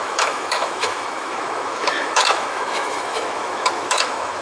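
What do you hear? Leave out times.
Ratchet wrench with a 10 mm socket clicking in short, irregular strokes while tightening the nut on the negative battery cable clamp.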